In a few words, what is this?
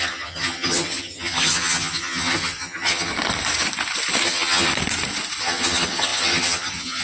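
newspaper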